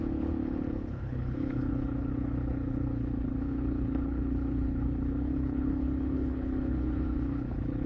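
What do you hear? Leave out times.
Motorcycle engine running under load on a rough dirt road, its pitch climbing and falling with the throttle.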